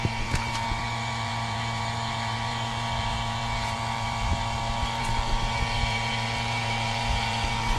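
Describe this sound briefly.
Small two-stage electric vacuum pump running steadily with a humming note, evacuating refrigerant recovery tanks through manifold hoses.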